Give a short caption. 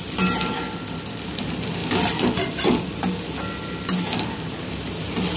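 Soaked raw rice, diced potatoes and ground spices frying in oil in a metal wok, sizzling steadily, while a flat metal spatula stirs and scrapes them against the pan in repeated irregular strokes.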